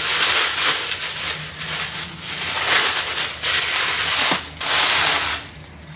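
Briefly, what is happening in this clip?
Tissue paper rustling and crinkling in irregular bursts as a wrapped item is unwrapped by hand.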